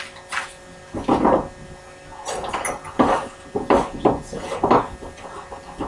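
A stick of cold butter being grated on a metal box grater: a series of uneven rasping strokes, starting about a second in.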